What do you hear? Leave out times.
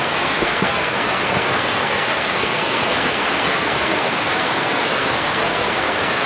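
A steady outdoor rushing noise in a bamboo forest, even and unchanging throughout.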